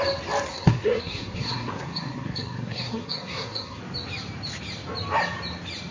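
Outdoor street ambience with a high chirp repeating about twice a second. There is a short pitched call near the start and another about five and a half seconds in, and a single sharp knock about a second in.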